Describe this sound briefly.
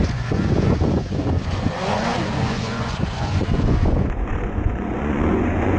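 Snowmobile engine running hard as the sled comes across the snow and passes close by, its note rising and falling as it goes past.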